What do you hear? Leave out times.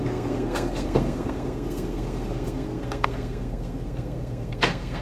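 A steady low hum from a machine, fading away.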